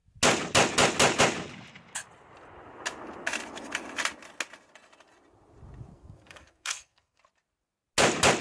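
AR-15 semi-automatic rifle fired in rapid strings. There are two quick bursts of about six shots each, one near the start and one near the end, fired at about five to six shots a second. Echoes trail each burst, and fainter cracks come in between.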